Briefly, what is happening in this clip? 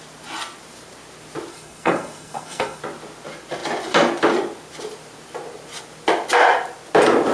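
Stained 3/4-inch plywood panels knocking and sliding against each other and the wooden workbench as they are fitted together by their interlocking slots. Irregular wooden clacks and short scrapes.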